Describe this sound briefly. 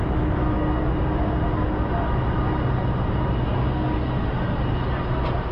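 Fire-engine pumps running steadily, feeding charged hoses, under the talk and shouts of firefighters and onlookers.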